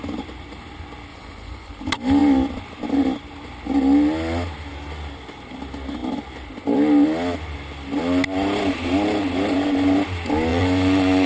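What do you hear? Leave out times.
Dirt bike engine revving in many short throttle bursts, its pitch rising with each burst as the bike climbs a rough trail. Clattering from the ride runs underneath.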